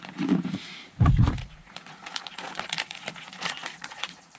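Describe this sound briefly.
Plastic bacon packaging crinkling and rustling as it is handled and opened.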